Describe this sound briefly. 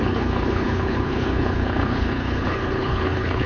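Yamaha Kodiak ATV engine running steadily while riding.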